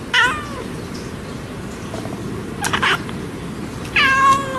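Domestic cat meowing up at something above it that it is trying to get. It gives a short call about half a second in, a quick double call around three seconds, and a longer meow near the end that drops in pitch as it ends.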